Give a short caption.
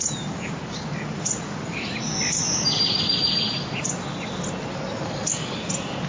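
Birdsong ambience, looped.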